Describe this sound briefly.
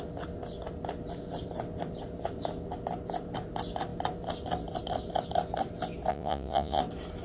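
Metal tweezers scraping and picking at an abalone shell: a run of small clicks and scratches.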